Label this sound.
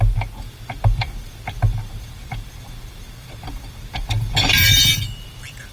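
floor jack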